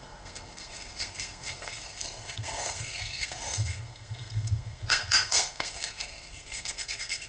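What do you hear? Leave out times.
Pressed eyeshadow being scraped and crumbled out of its plastic compact into a glass dish: soft, dry scratching and crumbling, broken by a few sharp clicks and taps of the plastic compact, several in quick clusters.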